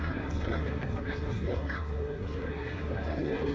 Brands Hatch Circuits Ltd, Brands Hatch Road, Fawkham, Longfield, United Kingdom - World Superbikes 2000 ... Superpole (cont) ...
World Superbikes 2000 ... Superpole (contd) ... one point stereo mic to minidisk ...